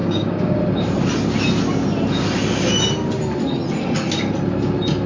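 A Volvo B7TL double-decker bus's six-cylinder diesel engine idling steadily, heard from inside the lower deck. Between about a half and two and a half seconds in, a louder hissing rush with a brief high squeal rides over it.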